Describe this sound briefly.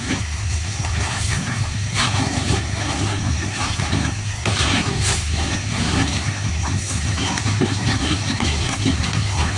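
Salted egg yolk sauce sizzling in a wok while a plastic spatula stirs and scrapes through it, with scattered knocks of the spatula against the pan.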